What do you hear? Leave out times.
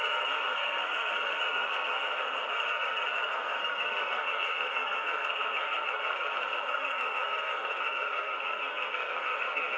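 Recorded sound of an HST power car's Paxman VP185 diesel engine idling steadily, played by a model locomotive's DCC sound decoder through its small speaker. It comes out thin.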